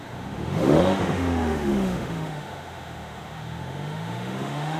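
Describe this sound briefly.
2013 MINI John Cooper Works' turbocharged 1.6-litre four-cylinder engine revved through its twin centre exhaust. There are about four quick blips, each rising sharply and falling back to idle.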